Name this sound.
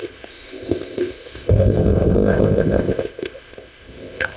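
underwater bubbles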